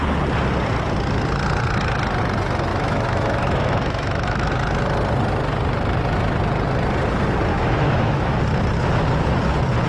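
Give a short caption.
Go-kart's small engine running under load as the kart laps the track, heard from on board. Its pitch drifts up and down with the throttle through the corners.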